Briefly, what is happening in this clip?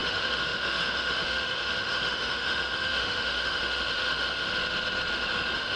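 Vertical milling machine running an end mill through a slow, steady feed cut across four nuts clamped together in the vise. It makes an even machine hum with a steady high whine, unchanged throughout.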